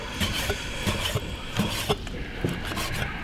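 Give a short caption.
Chinese cleaver slicing cooked beef on a thick wooden chopping block: the blade knocks on the wood with each cut, in an irregular run of sharp chops.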